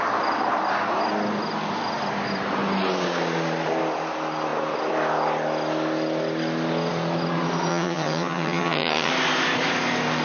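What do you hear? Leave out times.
Cars at track speed driving through a corner and down the straight one after another, their engines revving with the pitch climbing and falling continuously, with tyre and road noise underneath.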